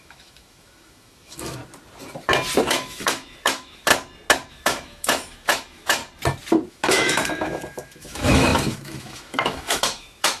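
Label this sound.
mallet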